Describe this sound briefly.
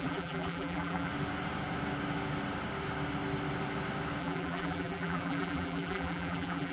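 Truck-mounted loader crane running, its diesel engine held at raised revs with a steady pump whine while the boom works.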